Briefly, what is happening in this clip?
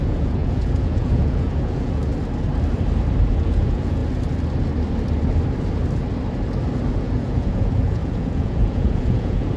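Steady low rumble of tyres and engine heard inside a moving car on a wet highway, with faint taps of rain on the windscreen.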